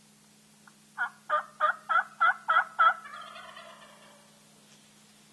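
A turkey yelping: seven evenly spaced yelps, about three a second, followed by a fainter, rougher tail that fades out.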